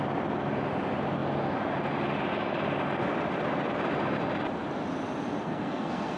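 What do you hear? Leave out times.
Jet engines of a Boeing 737 airliner taxiing.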